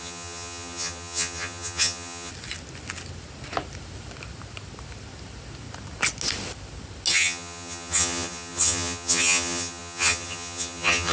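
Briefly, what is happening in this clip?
Glossy slime being squeezed, stretched and pulled apart by hand, giving scattered sharp sticky clicks and crackles.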